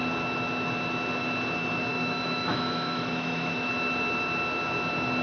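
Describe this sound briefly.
The stepper motors of a 3D printer driving a 445 nm diode laser head through a photo-engraving pass run steadily.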